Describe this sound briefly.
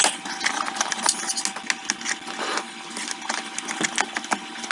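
Scattered light plastic clicks and rustling as car stereo wiring is handled and tied back with zip ties under the dash.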